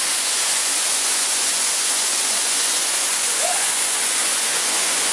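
Small waterfall spilling over boulders, a steady rush of falling water.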